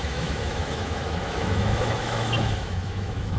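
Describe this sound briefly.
Pickup truck driving on a dirt track, its engine running under a haze of tyre and loose-ground noise.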